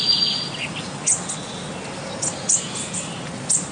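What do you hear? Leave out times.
Birdsong.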